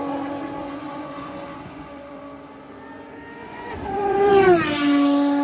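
Ferrari race cars at speed on the circuit, their engines holding a steady high note. One that has just gone by fades at first. Then, about four seconds in, another passes close by, the loudest moment, its engine note dropping sharply in pitch as it goes past.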